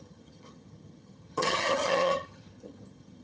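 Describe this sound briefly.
Spatula scraping and knocking against a steel frying pan as a stir-fry is scraped out onto a plate. There is a knock.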